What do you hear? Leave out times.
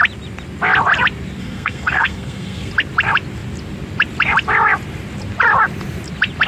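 Quail calling: short, sharp calls repeated many times, often in quick pairs and threes.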